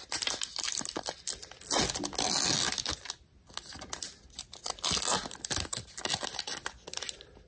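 Foil wrapper of a trading-card booster pack being torn open and crinkled by hand, in irregular crackling bursts with a longer, louder rip about two seconds in.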